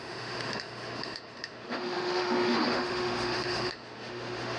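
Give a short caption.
Drill press running with a carbide ball end mill cutting dry into stainless steel sheet, a steady motor hum mixed with cutting noise.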